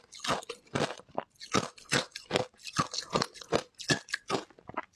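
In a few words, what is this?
ice chewing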